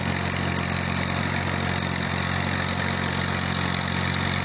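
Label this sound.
tractor engine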